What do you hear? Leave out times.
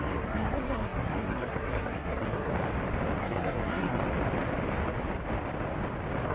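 Steady wind rush and road noise on a motorcycle's camera microphone while cruising at highway speed: a dense, unbroken rumble.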